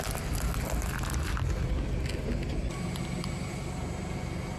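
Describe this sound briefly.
A car tyre rolling slowly over small objects, including a row of matchboxes, crushing them with sharp cracks and crunches in two clusters, over the car's low steady rumble.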